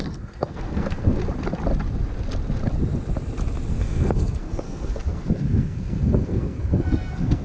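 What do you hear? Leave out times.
Mountain bike rattling and clattering over a rough dirt trail at speed, with wind rushing over the microphone and frequent sharp knocks and clicks from the bike.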